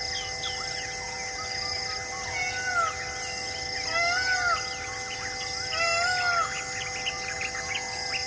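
Birds calling over a steady insect drone: many short, quick chirps, with louder arching whistled calls about two and a half, four and six seconds in.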